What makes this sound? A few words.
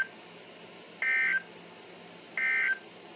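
weather radio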